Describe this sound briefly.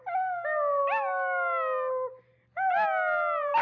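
Basset hound puppies howling along with a person: long drawn-out howls that swoop up and slowly sink.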